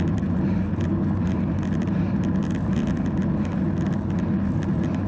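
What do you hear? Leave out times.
Wind rushing over the microphone of a camera mounted on a moving road bicycle, with tyre and road noise and frequent small rattles and ticks from the mount over bumps.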